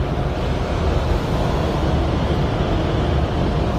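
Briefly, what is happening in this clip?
Automatic car wash heard from inside the car's cabin.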